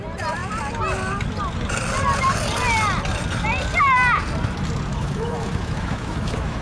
Erchong Floodway, New Taipei City - Park entrance
kids, basketball, Traffic Noise, dog, Aircraft flying through, Rode NT4+Zoom H4n